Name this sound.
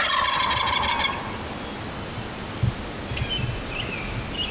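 turkey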